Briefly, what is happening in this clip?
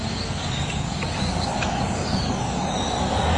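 Quadcopter drone's brushless motors and propellers buzzing in the air, heard from the ground, swelling and easing as the drone moves about.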